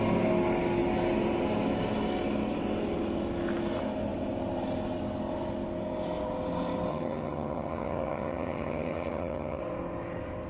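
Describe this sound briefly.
A single-engine propeller training plane flying overhead, its engine drone slowly fading as it moves away.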